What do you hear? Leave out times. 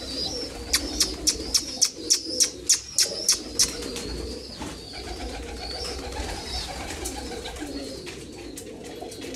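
Domestic pigeons in a loft cooing, a continuous murmur of many overlapping coos.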